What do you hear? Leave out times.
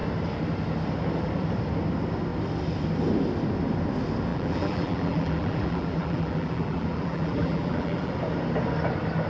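Hitachi 350 excavator's six-cylinder Isuzu diesel engine running steadily under working load, with its demolition grapple crunching through concrete rubble.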